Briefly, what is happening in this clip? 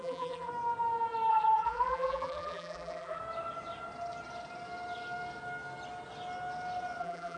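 Outdoor tornado warning siren wailing on a chord of several tones.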